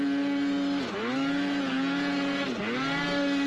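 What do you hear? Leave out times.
Mountain snowmobile engine revving up and down over and over as the throttle is worked through deep powder among trees, with a few longer stretches held at steady revs.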